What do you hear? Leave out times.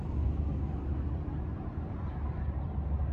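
Steady low rumble of highway traffic, rising and falling a little.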